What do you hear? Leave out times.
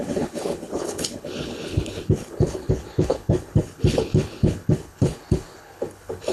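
Ink blending tool scrubbing Distress Oxide ink through a plastic stencil onto paper.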